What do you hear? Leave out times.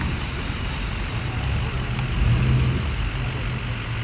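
Low, steady engine rumble of a slow procession of cars, with a Ford Super Duty dually pickup nearest, rolling past at walking pace.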